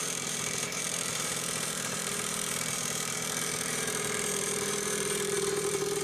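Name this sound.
motorcycle engine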